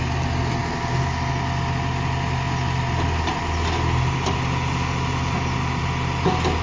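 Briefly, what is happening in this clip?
Diesel engines of a JCB 3DX backhoe loader and a Tata dump truck running steadily.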